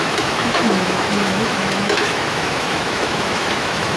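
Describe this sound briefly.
Steady hiss of light rain falling, with a few short clicks of utensils on dishes and a brief low hum of a voice.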